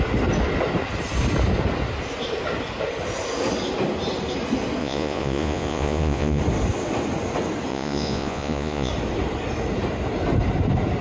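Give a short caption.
JNR 211 series 3000 electric multiple unit, six cars, rolling slowly into a station platform. Its wheels squeal on the curving track and knock over rail joints now and then, under a steady rumble of running gear.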